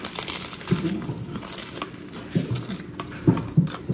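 Close-up crunchy chewing: a mouthful of crisp toasted bread and panko-crusted fried chicken crackling between the teeth.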